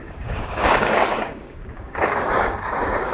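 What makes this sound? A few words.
skis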